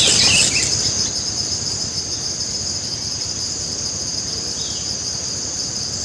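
A brief burst of wing-flapping from a junglefowl rooster right at the start, fading within a second, then a faint, steady high-pitched chirring of forest insects.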